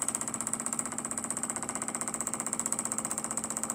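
Small homemade Stirling engine running steadily, its flywheel, crank and piston linkage making a faint, rapid, even ticking of about ten beats a second.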